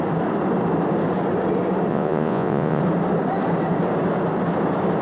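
Postojna Cave tourist train running steadily along its narrow-gauge track, heard from an open carriage: an even rumbling noise over a steady low hum.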